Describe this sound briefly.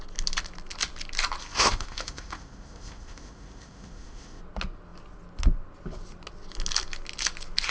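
A stack of Upper Deck Goodwin Champions trading cards being flipped through by hand.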